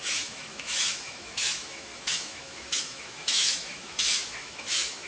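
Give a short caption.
Urban Decay All Nighter setting spray misted from its pump bottle.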